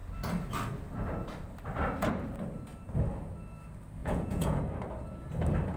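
Diesel engine of a 120-ton crawler crane running under load as the crane travels onto a landing craft's ramp, with a travel alarm beeping at a steady pace and irregular loud metal clanks from the crawler tracks on the steel ramp.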